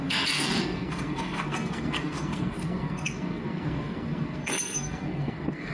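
Small metal clicks and clinks as tools and valve parts are handled. There is a short scrape just after the start and a ringing metallic clink about three-quarters of the way through, followed by a sharp click, all over a steady low hum.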